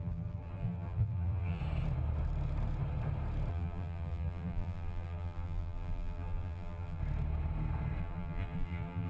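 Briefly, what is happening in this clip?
Small motorboat under way: a steady low rumble of its engine and wind on the microphone.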